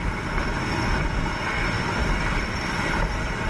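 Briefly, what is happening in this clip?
Helicopter in flight: steady rotor and turbine noise with a thin high whine, and heavy wind buffeting on the microphone.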